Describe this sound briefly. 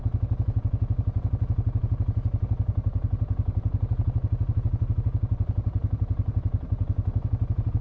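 A Honda Foreman ATV's single-cylinder four-stroke engine idling steadily while the machine stands still.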